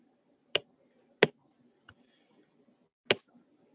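Sharp clicks of a stylus tapping on a tablet's glass screen: four distinct taps at uneven intervals, with a fainter one between them.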